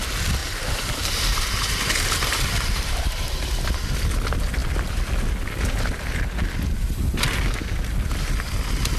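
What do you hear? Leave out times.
Mountain bike descending a dirt trail: wind buffeting the chest-mounted camera's microphone in a heavy low rumble, over the hiss of tyres rolling on dirt and leaves, with a few sharp clicks and rattles from the bike.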